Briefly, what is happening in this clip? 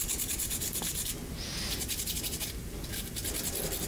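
Scrubbing of a dirty steel BGA reballing stencil during cleaning, heard as several spells of quick back-and-forth rubbing strokes with short pauses between.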